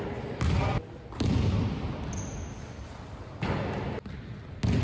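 Basketball bouncing on a hardwood court during play, with several sudden thuds that echo around a large sports hall.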